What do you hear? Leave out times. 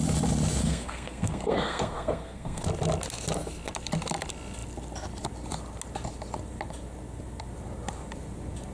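Handling noise from a video camera being picked up and moved by hand.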